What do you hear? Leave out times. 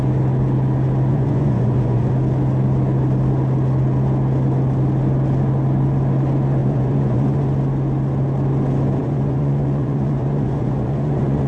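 Car engine and exhaust droning steadily at cruising speed, heard from inside the cab while driving.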